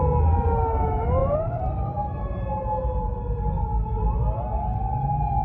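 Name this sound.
police siren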